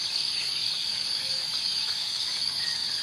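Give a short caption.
Steady high-pitched insect chorus, like crickets, with faint short chirps scattered through it.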